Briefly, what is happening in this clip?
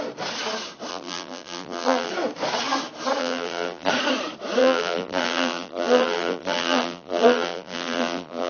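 A few scattered knocks of handling.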